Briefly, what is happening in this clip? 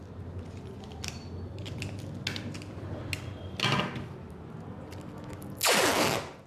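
Clear sticky tape pulled off its roll in several short rips.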